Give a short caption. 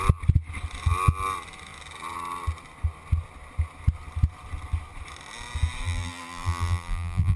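Small off-road dirt bike engine revving up and down several times as it is ridden over a rough wooded trail, heard through a helmet-mounted camera, with frequent low thumps from bumps and wind on the microphone.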